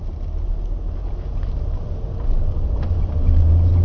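Car engine and road rumble heard from inside the cabin as the car pulls away from a traffic light, the low rumble growing louder about two and a half seconds in.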